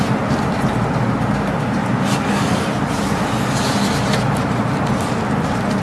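A taped cardboard parcel being handled and turned over on a desk: a few faint rubs and taps against a steady low background hum.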